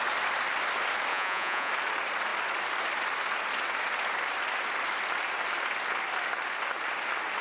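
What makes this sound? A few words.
applause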